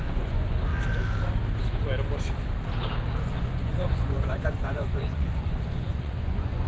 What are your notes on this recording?
seeing as many sites as possible on my day and a half trip to Berlin... next destination Hackescher Markt...